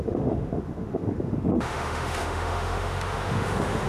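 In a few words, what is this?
wind noise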